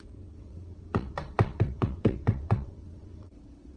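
A wax-coated mesh strainer rapped about eight times in quick succession against the rim of a bowl, knocking off the skimmed gunk from melted beeswax: a quick run of sharp knocks starting about a second in.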